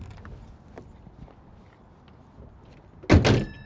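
A few faint clicks, then one loud thunk of the 1962 Ford Galaxie 500's steel car door shutting a little over three seconds in, followed by a brief metallic ringing.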